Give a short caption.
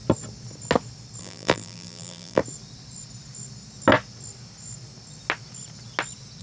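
Footsteps on a wooden floor: about a dozen irregular sharp knocks.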